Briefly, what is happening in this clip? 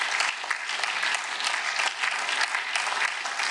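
Applause from a chamber full of seated people: many hands clapping at once in a dense, steady stream of claps.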